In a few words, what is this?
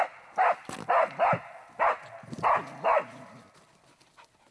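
dog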